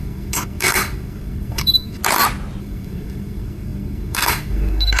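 DSLR camera shutter firing about five times at irregular intervals. A short high beep, like an autofocus confirmation, comes just before two of the shots.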